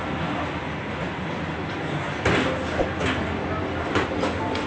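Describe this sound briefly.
Vande Bharat Express coach running at speed, heard from the vestibule near the doors: a steady rumble and rattle.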